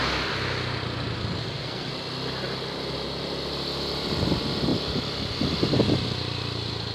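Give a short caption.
A small engine running steadily.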